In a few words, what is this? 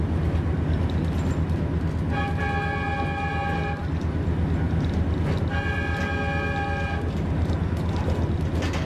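train horn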